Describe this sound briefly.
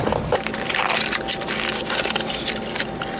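Cardboard shipping box handled and opened by hand.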